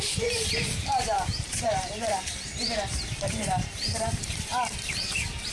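People talking in the background, with short high bird chirps repeating throughout.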